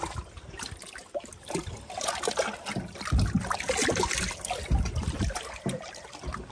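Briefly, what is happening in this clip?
Small waves lapping and splashing against a rocky shore and a moored canoe.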